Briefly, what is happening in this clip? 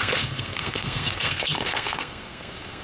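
Pages of a paperback manga being turned and handled: soft paper rustles and flips.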